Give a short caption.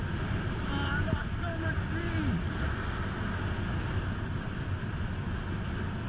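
Wind rushing over the microphone of a camera carried by a snowboarder at speed, with the board's base and edges scraping steadily over the snow.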